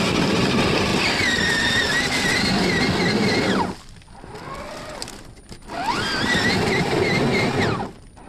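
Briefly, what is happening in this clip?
Scale RC crawler's electric motor and geared drivetrain whining under load as it tows a stuck truck. It throttles up in four bursts, the whine rising in pitch each time, with short quieter pauses between.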